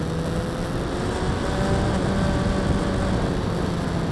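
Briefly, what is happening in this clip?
Suzuki Bandit motorcycle's inline-four engine running at a steady road speed, heard from an on-board camera over a steady rush of wind and road noise.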